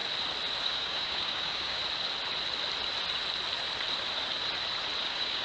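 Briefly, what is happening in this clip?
Shallow river riffle running steadily over stones: a constant, even rushing hiss, strongest in a high-pitched band.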